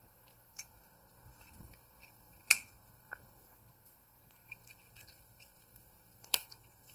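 Persian chinchilla cat eating from a ceramic bowl: soft, scattered chewing clicks, with three sharp cracks, one about two and a half seconds in and two near the end.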